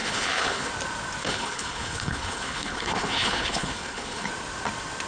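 Scattered sharp clicks and knocks, about seven in all and a few close together near the two-second mark, with short scraping hisses about half a second in and again around three and a half seconds, over a faint steady hum.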